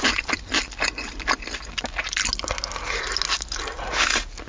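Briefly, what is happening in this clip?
Close-miked chewing and biting of sauce-coated yangnyeom fried chicken and rice: a dense run of wet, sticky clicks and crunches, with sharper bites here and there.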